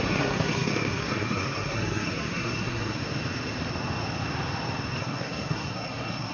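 Steady low rumble with thin, steady high-pitched tones above it, and a faint short wavering call about one and a half seconds in.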